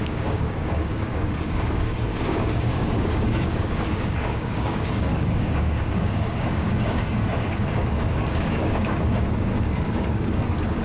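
Steady low rumble of a moving passenger train heard from inside the carriage, with scattered faint ticks and rattles.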